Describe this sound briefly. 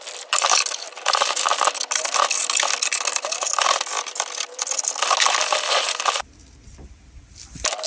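Microfibre cloth wiping and rubbing over a dusty plastic PC case: uneven scraping, scuffing strokes with small clicks and knocks from handling the case.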